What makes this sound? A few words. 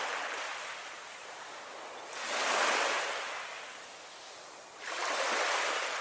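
sea waves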